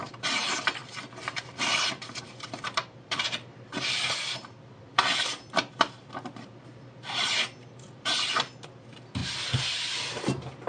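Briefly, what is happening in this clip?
A stainless-steel MYVIT chef knife slicing through sheets of printer paper in a paper-cut sharpness test: a long run of short, hissy slicing strokes, some twenty-five of them, with paper rustling between, the last stroke longer.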